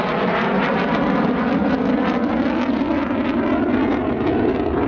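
Aircraft engine noise, loud and steady, from a display aircraft flying overhead.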